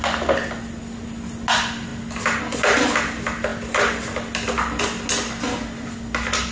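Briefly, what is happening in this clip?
A small cleaning tool scraping and brushing inside a robot vacuum's plastic brush housing: irregular scratchy strokes and clicks.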